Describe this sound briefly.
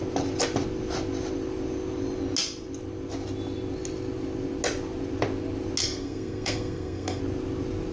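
High-voltage electric arc buzzing and crackling loudly between two screw electrodes, with a thin high whine.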